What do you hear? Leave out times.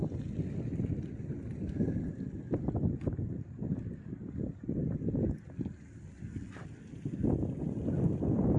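Wind buffeting an open microphone.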